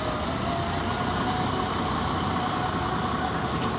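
Ikarbus articulated city bus running at low speed as it pulls past, a steady engine and traffic rumble. A brief high squeak near the end.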